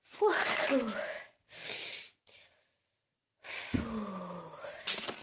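A woman's voice making short breathy sounds with no clear words: one just after the start and a falling one about three and a half seconds in, with a brief hiss between. Near the end come sharp clicks and crackles from a clear plastic cake container being handled.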